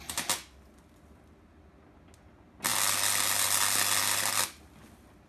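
A short clatter under half a second in, then electric arc welding: a loud, steady hiss lasting just under two seconds from about two and a half seconds in, as a steel bracket is tack-welded onto the chassis rail.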